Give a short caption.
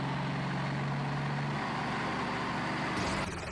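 Truck engine sounds, running and idling steadily, that change abruptly at several hard cuts.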